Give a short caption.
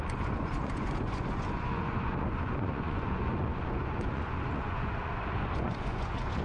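Steady rush of wind and road noise from riding a Nanrobot D6+ electric scooter at speed, heavy on the low end, with a faint steady whine underneath and a few brief hissy flurries.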